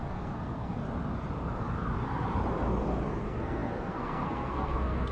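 Steady wind and road noise on the microphone of a road bicycle being ridden, a low rumble with a hiss that wavers up and down.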